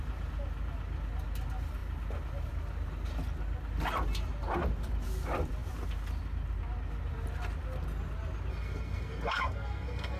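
A steady low motor rumble, with four short pitched calls over it about four to five and a half seconds in and again near the end, the last the loudest.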